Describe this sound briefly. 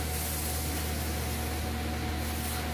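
Steady low mechanical hum of machinery running in the background.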